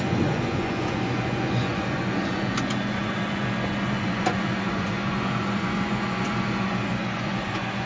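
Steady machinery hum in the cockpit of a Lockheed L-188 Electra on the ground, with a low steady tone that grows stronger about one and a half seconds in. A few light clicks sound over the hum.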